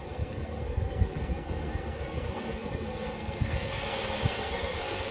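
Nissan Y62 Patrol driving along a rough four-wheel-drive track: a steady low rumble from the vehicle with frequent small jolts. A hiss builds up from about three and a half seconds in.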